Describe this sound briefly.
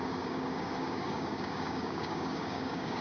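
New Holland CX 7.90 combine harvester running steadily during maize harvest, a dense mechanical din with a constant hum.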